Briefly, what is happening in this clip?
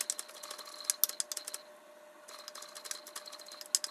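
Large kitchen knife rapidly chopping raw shrimp on a wooden cutting board.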